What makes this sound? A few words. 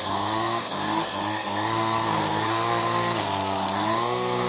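line trimmer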